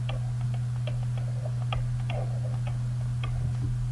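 Steady low electrical hum, with faint, irregular clicks of a stylus tapping on a drawing tablet while a formula is handwritten.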